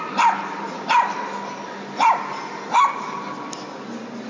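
A dog barking: four sharp, high-pitched barks, roughly a second apart, then a pause near the end.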